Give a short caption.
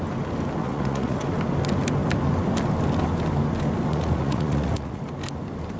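Steady road and engine noise inside a car cabin while driving on the highway, with scattered light ticks.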